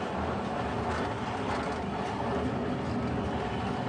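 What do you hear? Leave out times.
Horse-drawn tram rolling along street rails: a steady rumble of the wheels on the track.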